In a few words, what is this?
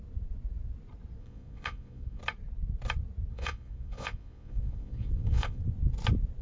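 knife chopping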